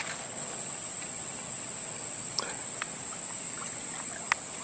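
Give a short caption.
Insects drone steadily at a high pitch. A small snakehead splashes at a soft frog lure twisting across the water surface.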